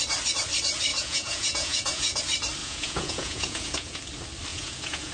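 Fried rice sizzling in a hot wok while a metal ladle stirs and scrapes it, with quick clinks of ladle on wok. The stirring and clinking are busiest and loudest in the first half, then ease off.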